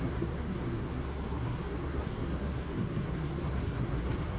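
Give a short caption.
Cabin noise inside a 2010 NABI 40-SFW transit bus under way: its Cummins ISL9 diesel engine and drivetrain running, with steady road and tyre noise.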